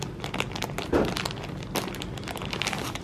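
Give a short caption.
Clear plastic bag crinkling in quick, irregular crackles as a hand rummages in it for kraft-paper gift tags.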